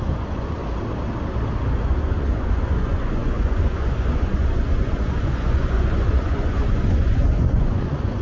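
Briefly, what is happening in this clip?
City street traffic.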